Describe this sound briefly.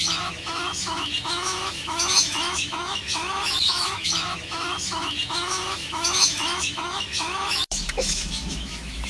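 Birds calling: scattered high chirps and short low soft notes, plausibly the broody hen clucking.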